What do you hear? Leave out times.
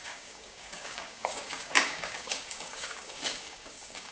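Newborn puppies suckling at their mother: faint, irregular smacking and clicking, with a few sharper clicks.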